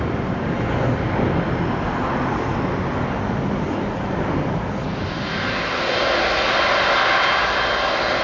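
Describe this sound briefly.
Boeing 777 jet engines. First comes a low, distant rumble from a 777 in the air.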